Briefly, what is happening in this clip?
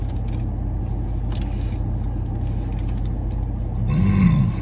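Steady low hum of the parked car's idling engine and air conditioning heard inside the cabin, with faint clicks of chewing.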